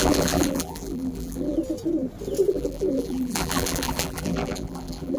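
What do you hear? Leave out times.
Royal Teddy pigeons cooing continuously in low, rolling coos.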